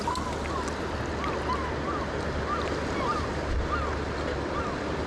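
Steady rush of the Kenai River's current flowing past the bank, with a faint rise-and-fall chirp repeating about twice a second and one soft low thump nearly four seconds in.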